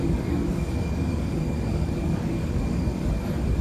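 Steady low rumble of a parked airliner heard at its boarding door, with faint murmuring voices of passengers.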